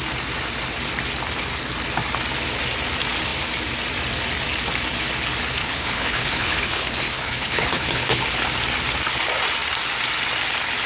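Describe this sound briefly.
Ocean perch fillets deep-frying in a large pot of hot oil: a steady sizzle.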